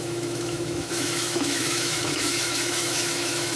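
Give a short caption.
Chopped spring onion and grated ginger sizzling in plenty of hot oil in a stainless steel saucepan.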